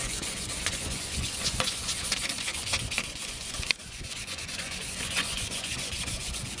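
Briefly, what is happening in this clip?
1000-grit sandpaper, folded in half and wetted, rubbed rapidly back and forth by hand over a headlight lens: continuous wet-sanding strokes, with a few brief soft thumps now and then. This is the fine-grit stage of restoring a cloudy headlight, smoothing the lens.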